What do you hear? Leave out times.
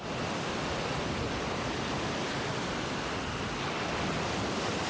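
Surf washing onto a sandy beach.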